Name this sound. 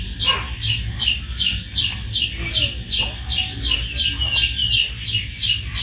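bird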